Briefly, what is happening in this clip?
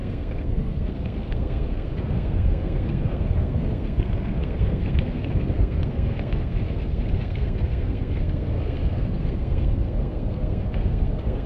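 Wind rushing over the microphone of a moving mountain bike, mixed with the tyres rolling over a dirt and gravel trail, with scattered small ticks.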